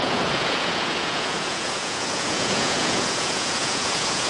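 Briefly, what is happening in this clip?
Onboard sound of a Skywalker FPV model plane in flight: wind rushing over the camera microphone, with the steady whine of its electric motor and propeller.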